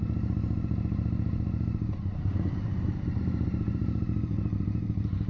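2018 Indian Scout Bobber's V-twin engine running at a steady cruise under the rider.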